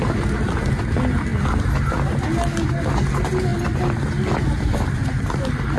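Footsteps and small handling knocks picked up by a handheld phone while walking through a store, with faint background voices.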